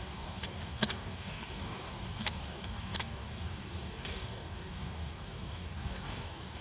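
Steady high-pitched insect drone over a low rumble, broken by a few sharp clicks at about one, two and a half, and three seconds in.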